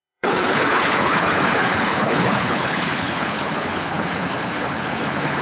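Steady city traffic noise, a continuous wash of street sound that starts abruptly about half a second in.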